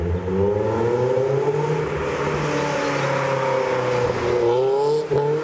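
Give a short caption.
A sports car's engine revving hard as it accelerates.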